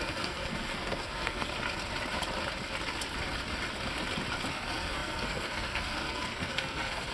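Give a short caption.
Hail and rain drumming densely, a rapid patter of many small hits that grows steadily louder.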